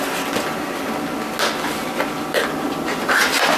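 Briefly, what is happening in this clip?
Styrofoam packing block and a plastic bag being handled.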